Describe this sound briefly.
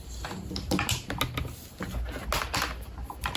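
Scattered plastic clicks and knocks from handling multimeter test leads and probes over a computer keyboard.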